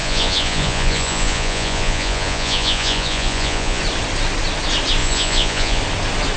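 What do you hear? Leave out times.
Light rain falling steadily.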